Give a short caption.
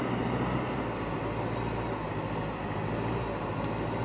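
Toyota Hilux pickup's engine working under load as it crawls through deep mud.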